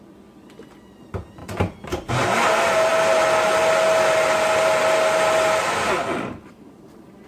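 Oster personal blender: a few clicks and knocks as the cup is set onto the base, then the motor running steadily for about four seconds while grinding, and stopping.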